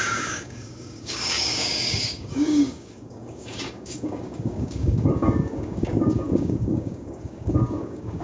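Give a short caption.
A man breathing hard from the exertion of a heavy bench press set.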